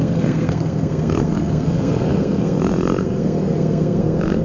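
Motorcycle engine running steadily at cruising speed, heard from the rider's seat, with wind rushing over the microphone.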